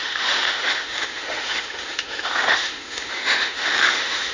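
Footsteps crunching through dry fallen leaves, an irregular crunch about once a second.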